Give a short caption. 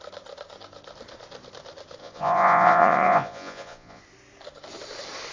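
Cucumber grated on a handheld box grater: a steady, fast rasping of strokes.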